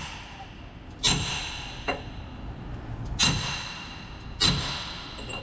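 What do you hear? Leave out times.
Hammer blows on a steel bearing driver, driving a Hale pump shaft's ball bearing in flush with its housing.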